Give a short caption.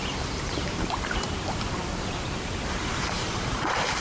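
Small wind-driven waves lapping and sloshing at the water's edge.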